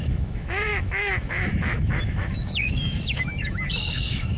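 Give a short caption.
A flock of Wilson's phalaropes calling on the water.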